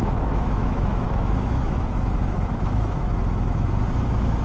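BMW R1250GS's 1254 cc boxer-twin engine running steadily at low road speed, heard from the rider's seat.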